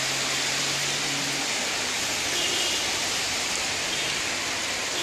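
Steady rain falling, an even hiss with no let-up. A faint low hum sits under it for the first second and a half.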